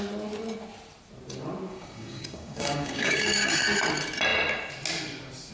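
Hand glass cutter scoring a replacement piece of glass to size along a metal straightedge, with light clinks and taps of metal on glass, the sharpest about four and a half seconds in.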